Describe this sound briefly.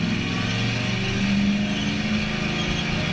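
Stock-car-style race car engine heard from inside the cockpit at racing speed. Its pitch climbs and falls again several times as the car accelerates and lifts around the short oval.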